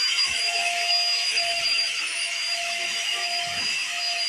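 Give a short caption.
Stick vacuum cleaner running steadily over a carpet rug, a high motor whine over a rush of air.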